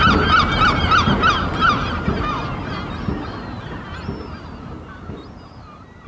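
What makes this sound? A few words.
goose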